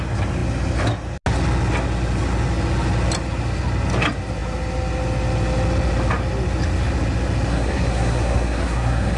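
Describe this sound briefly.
Kobelco SK200 crawler excavator's diesel engine running steadily while the arm and bucket dig into a dirt pile, with a few short knocks.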